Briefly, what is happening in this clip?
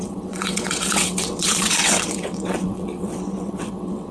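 Close-up eating sounds of iceberg lettuce wraps.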